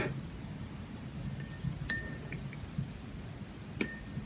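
Two faint clinks about two seconds apart, each with a short ring: a paintbrush tapped against a rinse-water jar between colours. There is a brief soft swish at the very start.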